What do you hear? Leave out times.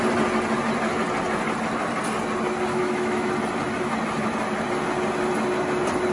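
Automatic glue-lamination napkin tissue production line running, a steady mechanical whir with a low hum and no pauses.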